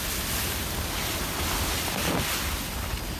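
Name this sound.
river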